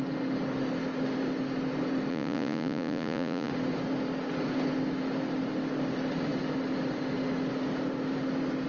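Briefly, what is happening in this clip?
John Deere 8820 combine running steadily under load while harvesting soybeans, a constant mechanical drone with a strong low hum.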